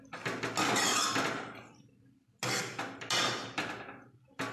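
Steel ladle stirring and scraping chopped tomatoes and peas around a metal kadhai while they fry, in three bouts with short pauses between, the sharpest clatter a little past three seconds in.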